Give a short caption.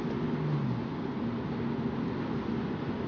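Cabin noise of a BMW 220d xDrive Gran Coupe cruising at motorway speed: steady tyre and road rumble with the hum of its four-cylinder diesel, the hum shifting pitch a few times.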